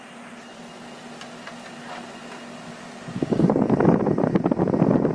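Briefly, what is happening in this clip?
Mid-1980s Carrier window air conditioner running on high fan speed over a steady hum.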